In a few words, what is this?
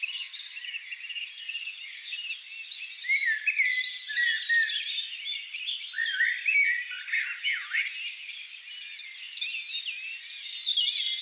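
birdsong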